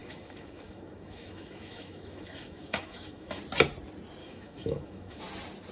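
Knife trimming fat off a raw brisket: faint scraping of the blade through fat, with a few light clicks and knocks in the second half.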